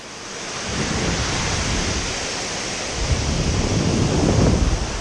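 Surf breaking and washing up the beach, with wind buffeting the microphone in gusts that swell about a second in and again about three seconds in.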